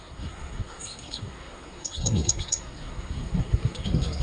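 Small birds chirping in quick clusters of short high notes, about a second in, again around two seconds in and near the end, over irregular bursts of low rumble.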